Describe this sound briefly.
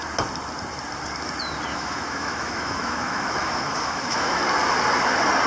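Street traffic noise.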